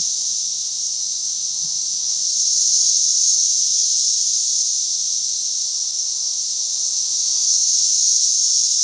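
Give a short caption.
Dense chorus of periodical cicadas.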